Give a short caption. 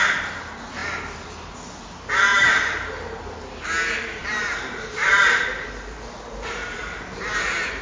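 Rooks cawing at their nesting colony.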